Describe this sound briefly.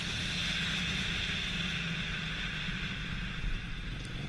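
Off-road dirt bike engine running and revving up and down as it rides along a dirt trail, with wind rushing over the microphone.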